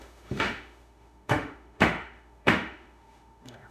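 A chair knocking and thudding as a person sits down on it: a series of sharp knocks spaced about half a second to a second apart over the first three seconds, the loudest about two seconds in.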